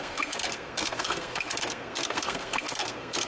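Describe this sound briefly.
Rhythmic mechanical clatter.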